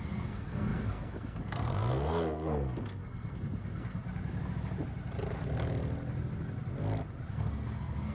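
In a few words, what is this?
car engine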